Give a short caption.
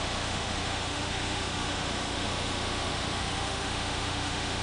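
Steady drone of a police helicopter heard from inside the cabin through the crew's intercom: an unchanging deep hum under a constant hiss.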